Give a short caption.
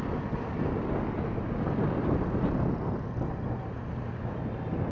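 Wind rushing over the microphone of a moving Honda Click 125 scooter, mixed with its small single-cylinder engine and tyre noise in passing traffic.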